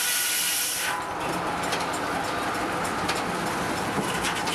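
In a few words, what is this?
sawmill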